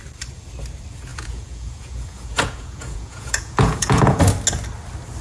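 Plastic clicks and knocks as the handle is pulled off a Ryobi string trimmer's housing: one click about two and a half seconds in, then a quick run of sharper clicks about a second later.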